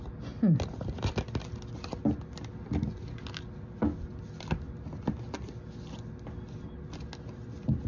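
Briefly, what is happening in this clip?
A deck of tarot cards being gathered and shuffled by hand: irregular crisp snaps and rustles of the card stock.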